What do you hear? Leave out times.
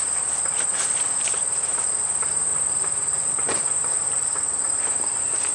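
Steady, high-pitched insect drone, one unbroken tone, with occasional light knocks and clatters as things are moved about in a car trunk.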